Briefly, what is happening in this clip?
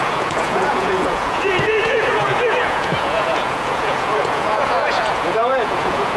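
Amateur football players shouting to each other across the pitch, with the knocks of the ball being kicked.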